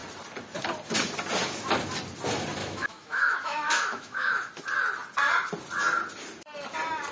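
Chickens calling, with a run of about seven short, evenly spaced calls from about two and a half to five and a half seconds in.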